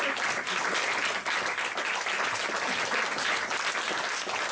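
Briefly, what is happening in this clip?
Audience applause.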